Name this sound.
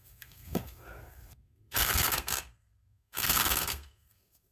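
impact wrench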